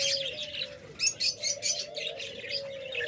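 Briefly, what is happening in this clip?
Caged birds chirping and chattering busily, with the rapid high chirps of budgerigars and doves cooing low underneath.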